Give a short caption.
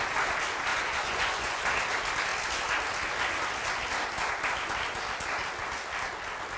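Audience applauding.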